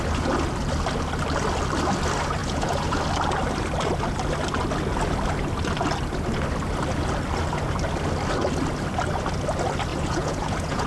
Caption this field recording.
lapping waves of the ijsselmeer, the city, the country & me: june 20, 2011